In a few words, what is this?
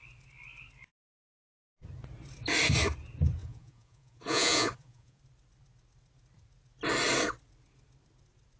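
barn owl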